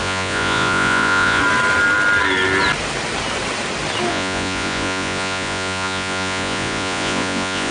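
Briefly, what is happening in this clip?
Steady monsoon rain falling on leafy garden plants.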